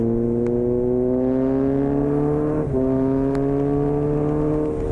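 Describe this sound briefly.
Kawasaki Z900's inline-four engine through an Arrow full-system exhaust at speed, with low road and wind noise underneath.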